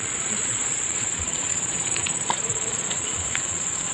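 Steady high-pitched drone of insects, with a few faint clicks and one short sharp tap about two and a half seconds in.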